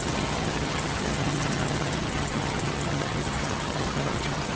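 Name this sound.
thunderstorm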